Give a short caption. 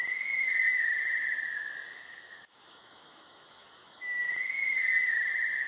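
Tinamou whistling.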